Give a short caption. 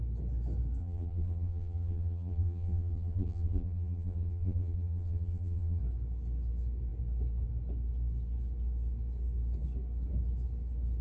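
Steady low rumble of an E657 series electric train running, heard from inside the passenger cabin, with a few faint clicks.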